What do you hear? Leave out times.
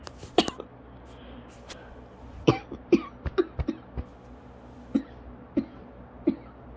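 A person coughing in an asthma coughing fit.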